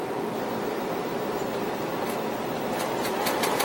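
Home sewing machine stitching a seam through cotton patches, with fast, even needle ticks that start up about three seconds in.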